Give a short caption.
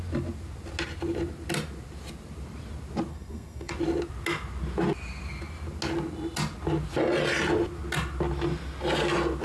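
Small magnetic balls snapping together in irregular sharp clicks, mixed with longer rasping rattles as clusters of balls are rolled and rubbed against one another.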